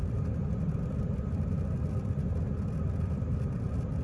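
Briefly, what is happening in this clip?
Airbus A321 jet engines at takeoff thrust, heard inside the cabin.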